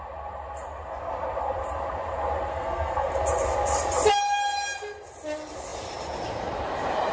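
Class 37 diesel locomotive running under power and growing louder, its English Electric V12 engine sound dominant. About halfway through comes a short two-tone horn blast, a higher note then a lower one, after which the engine sound builds again.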